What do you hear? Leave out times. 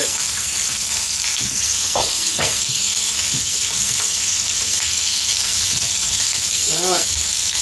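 Salmon fillets frying skin-side down in olive oil, a steady sizzle.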